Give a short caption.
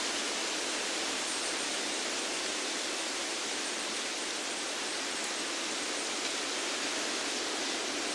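Wind rustling through the leaves of broadleaf forest trees, a steady, even hiss with no gusts or breaks.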